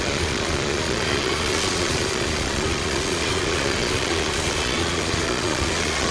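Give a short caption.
Shop machinery running with a steady, unchanging drone and low rumble.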